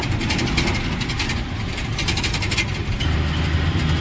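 A heavy goods truck's diesel engine running on the move, heard from inside the cab. About three seconds in, its steady drone drops lower and grows louder.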